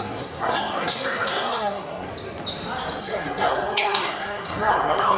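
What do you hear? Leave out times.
Indoor basketball game sounds in a gymnasium: a basketball dribbling on the hardwood court in repeated short knocks, under continuous voices of players and spectators calling out, echoing through the hall.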